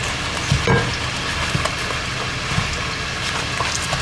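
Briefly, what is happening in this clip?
Samosas deep-frying in a pot of hot oil, sizzling steadily.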